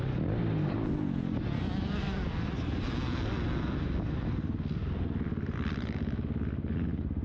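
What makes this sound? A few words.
motorcycle engine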